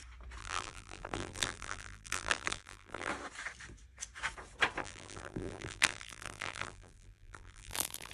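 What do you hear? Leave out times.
Paper instruction-booklet pages rustling as they are turned.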